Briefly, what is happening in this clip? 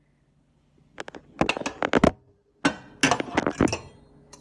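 A fork beating raw eggs in a bowl, clattering against its sides in three spells of rapid clinking.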